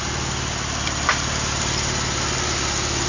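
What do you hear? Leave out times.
Porsche 911 Carrera 4S's flat-six engine idling steadily.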